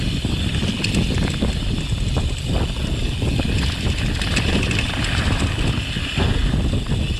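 Mountain bike riding downhill over rough trail: wind buffeting the microphone, with a steady clatter of knocks and rattles from the tyres and bike over stones.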